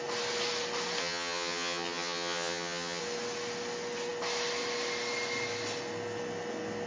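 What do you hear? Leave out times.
Ergonomic lift-assist manipulator with a gripper attachment working: bursts of air hissing as the gripper and arm are operated.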